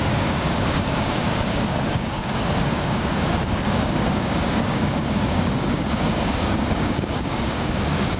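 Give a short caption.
Heavy storm waves breaking against stone sea ramparts, a loud, unbroken wash of surf, with wind buffeting the microphone.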